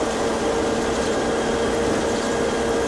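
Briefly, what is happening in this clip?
Interior noise of a bus cruising at highway speed: a steady drone of engine and road noise with a few held tones, heard inside the cabin.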